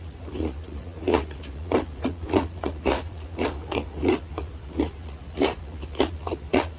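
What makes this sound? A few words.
chewing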